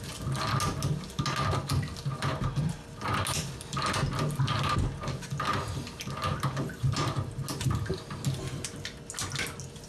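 Metal hand tool being turned on a water-pipe fitting at a wall stub-out: irregular metallic clicks and scrapes, some louder than others.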